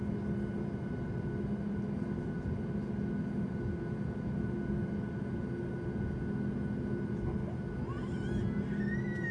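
Steady jet cabin noise of a Boeing 737 MAX 8 airliner, a constant roar with a low hum from its CFM LEAP-1B engines. Near the end a baby gives a brief wavering cry over it.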